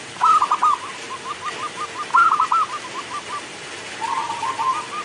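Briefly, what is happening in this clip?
Zebra dove (perkutut) singing.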